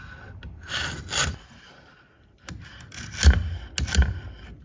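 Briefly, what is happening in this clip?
Steel height gauge sliding on a granite surface plate while its scriber scrapes a centre line along the edge of a forged knife blade, in a series of short scrapes.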